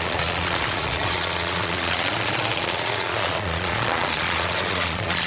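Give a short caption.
Demolition-derby truck engines revving hard, their pitch rising and falling as the trucks push and ram each other, with a few brief bangs of metal hitting.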